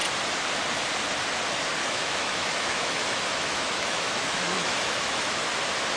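Steady rush of whitewater cascading down a rocky mountain stream.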